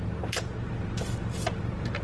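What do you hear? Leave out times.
Red Bull cans being shotgunned.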